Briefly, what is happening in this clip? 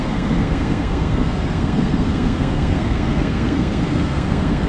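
Steady low rumble of city traffic.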